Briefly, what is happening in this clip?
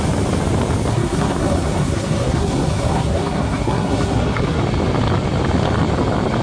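Riding noise of a 'Pantograf' (žabotlam) electric multiple unit under way: a steady loud rush with a deep low rumble, and wind buffeting the microphone.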